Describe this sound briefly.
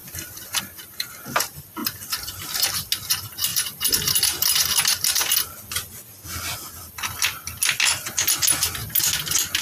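Irregular small metallic clicks and clinks of rocker arms, pivots and bridges being handled and seated on the Jeep 4.0 straight-six's cylinder head.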